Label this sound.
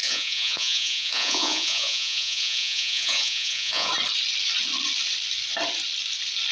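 frying pan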